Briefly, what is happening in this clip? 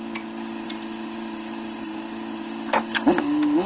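A vehicle's engine running at a steady pitch.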